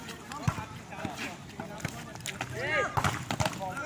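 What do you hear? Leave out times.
Players' voices calling and chatting.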